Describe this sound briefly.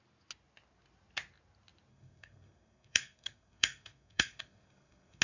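Sharp plastic clicks from the head of a Dremel VersaTip butane soldering iron being worked by hand: a few light clicks.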